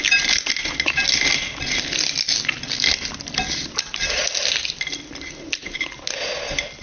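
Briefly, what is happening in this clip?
Close-miked eating by hand: fingers squishing rice and gravy against a ceramic plate, and a roasted papad snapped and crunched while chewing.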